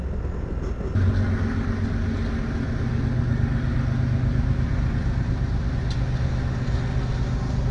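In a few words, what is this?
engine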